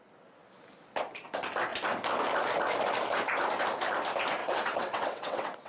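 An audience applauding with many hands, starting about a second in and dying away near the end.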